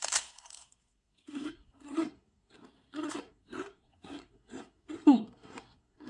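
A large pork rind bitten with a burst of loud, crisp crunching for about a second, then chewed with open crunches about twice a second, close to the microphone. About four and a half seconds in there is a brief sliding, voice-like sound, the loudest moment.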